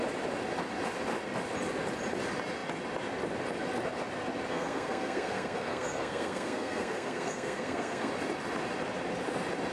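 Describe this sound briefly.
Empty coal hopper cars of a Union Pacific freight train rolling past close by: a steady rumble and rattle of steel wheels on the rails.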